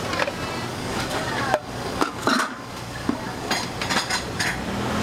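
Metal slotted skimmer and plastic scoop knocking and clinking against stainless steel pots while ladling boiled rice cakes: a string of sharp clinks, several ringing briefly, with a quick cluster about four seconds in, over a steady background hum.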